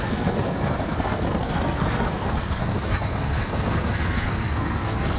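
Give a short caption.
A kart's engine heard from on board while lapping, its pitch rising and falling as it accelerates along the straights and eases off for the corners.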